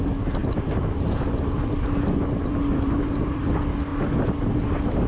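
A bicycle rolling along an unpaved gravel road, heard through an action camera: a steady wind rumble on the microphone, many small stones ticking off the tyres, and a steady hum underneath.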